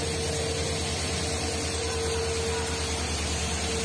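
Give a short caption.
Diesel locomotive passing close by, its engine running with a steady low pulse and a constant whine over a broad rushing noise.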